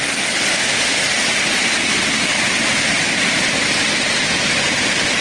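A narrow waterfall in full spring flow, pouring into a rock pool: a steady, even rush of falling water.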